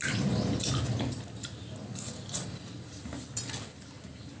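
A person biting into and chewing watermelon, faint, with a few short clicks from the mouth, most of them in the first second and a few more around three seconds in.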